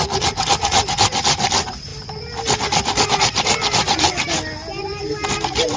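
Rapid, even scraping or rubbing strokes, about ten a second, in runs of about two seconds with short breaks, with voices talking underneath.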